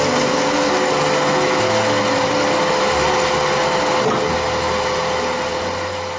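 A machine's motor running steadily, an even hiss with a constant hum, which fades out near the end.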